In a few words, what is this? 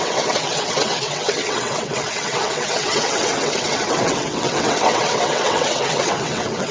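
pressure washer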